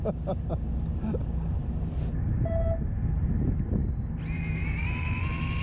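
Fishing boat's engine running with a steady low rumble. About four seconds in, a whine sets in and slowly climbs in pitch as the engine is throttled up.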